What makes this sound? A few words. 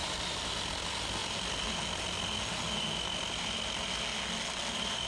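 chainsaw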